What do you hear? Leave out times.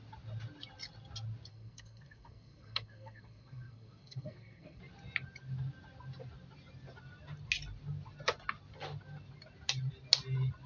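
Raw eggs being tapped with a metal spoon and cracked open over a glass bowl.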